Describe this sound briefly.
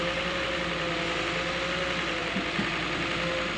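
Volvo EW130 wheeled excavator's diesel engine running steadily while the machine digs and loads.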